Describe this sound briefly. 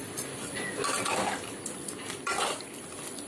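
Metal spatula stirring a watery chicken and potato curry in a metal kadhai, knocking and scraping against the pan in irregular clanks.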